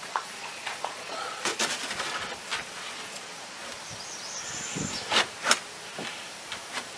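Plywood transom board knocking and scraping against a fiberglass boat hull as it is eased down into the transom cut-out for a test fit: scattered light knocks, with a dull thump and two sharper knocks about five to five and a half seconds in.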